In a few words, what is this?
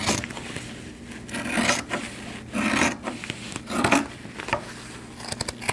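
scissors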